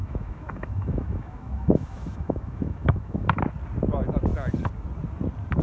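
Wind rumbling on the microphone, with several sharp knocks of a football being struck and saved during a goalkeeper shot-stopping drill; faint voices in the background.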